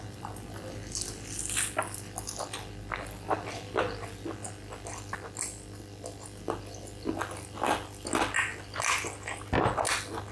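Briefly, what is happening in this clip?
Close-miked eating of chicken curry on the bone and cucumber slices: chewing and biting, with many short crunches and wet clicks.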